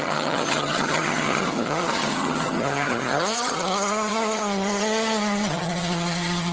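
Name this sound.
rally car engine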